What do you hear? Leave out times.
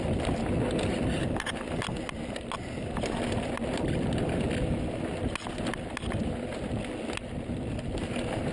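Ibis Mojo mountain bike riding down dry dirt singletrack: a steady rumble of tyres on dirt, broken by frequent sharp clacks and rattles from the bike over rough ground.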